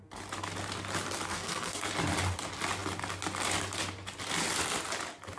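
Clear zip-top plastic bag crinkling and rustling in irregular bursts as rubber-coated steel hooks are worked out of it.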